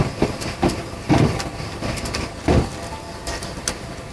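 A cat lapping water from a dish: faint, soft clicks at an uneven pace, one a little louder near the middle.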